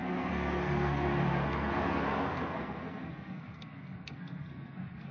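A motor vehicle passes by, its engine sound swelling to a peak and fading away over about three seconds. A few faint clicks follow later.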